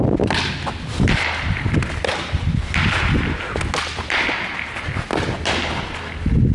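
A string of sharp, echoing knocks and pops, irregularly spaced, over a low steady hum: a baseball being fielded off artificial turf and smacking into a Rawlings Pro Preferred kip-leather fielding glove, the cracks ringing on in a large hall.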